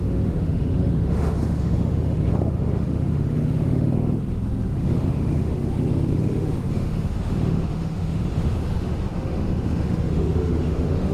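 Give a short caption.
Motorcycle engines running on the road under a rush of wind noise.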